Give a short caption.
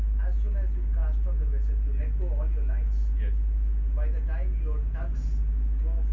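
A man talking over the loud, steady low drone of a boat's diesel engine heard inside its wheelhouse.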